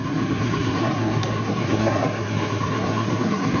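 Steady low mechanical drone with a faint constant tone above it, and one small click about one and a half seconds in.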